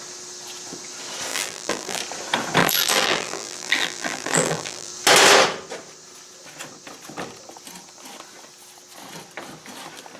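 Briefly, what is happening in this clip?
Metal clunks and scraping as the rear axle is drawn out of a Kawasaki KLR 650's swingarm and the rear wheel is handled.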